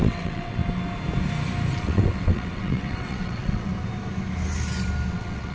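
Riding in an open-sided Yatri electric rickshaw: a steady low rumble and rattle of the vehicle over the road, with a faint steady whine above it.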